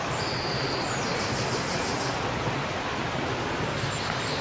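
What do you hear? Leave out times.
Woodland ambience: a steady even rush with small birds singing in short phrases now and then, and a handful of sharp cracks.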